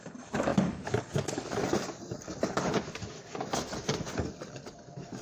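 Hands rummaging through a box of Nespresso coffee capsules: irregular clicks, taps and rustling as capsules and the box are handled.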